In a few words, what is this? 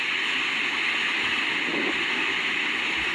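storm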